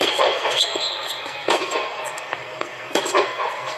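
Tennis ball struck by rackets and bouncing on a hard court during a singles rally: several sharp pops a second or so apart, echoing in an indoor tennis dome.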